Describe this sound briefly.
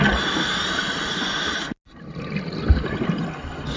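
Scuba diver breathing through a regulator underwater.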